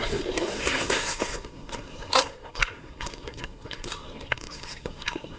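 Close-up eating sounds of soft durian flesh being bitten and chewed: wet mouth noises and a run of irregular sticky clicks.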